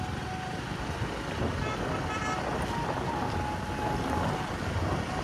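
A two-wheeler running along a road, its engine noise mixed with steady wind buffeting on the microphone.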